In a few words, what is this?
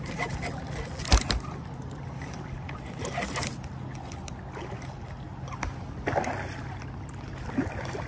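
water splashing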